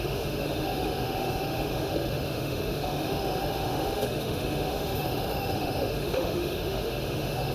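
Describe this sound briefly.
CNC machining-centre spindle rigid-tapping holes in a metal block over a steady machine hum.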